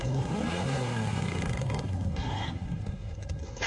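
Road traffic: vehicle engines whose pitch rises and falls as they pass, with a car horn tooting once about two and a half seconds in and a quick run of short toots starting right at the end.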